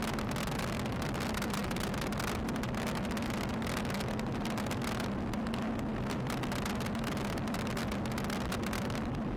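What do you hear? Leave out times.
Steady wind buffeting and road rumble on the microphone of an action camera mounted on a moving road bike, a constant low drone with no let-up.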